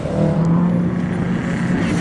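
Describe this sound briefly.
Rally car engine revving hard and dropping again and again as it is driven through tight turns, the pitch climbing and falling with each burst of throttle and gear change, with tyre squeal at times.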